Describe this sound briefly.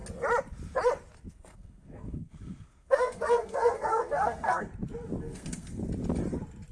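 Kangal shepherd dogs barking excitedly.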